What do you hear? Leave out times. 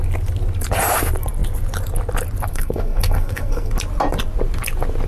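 Close-miked eating: a person gnawing and sucking meat off a cooked chicken leg bone, with many short wet mouth clicks and smacks.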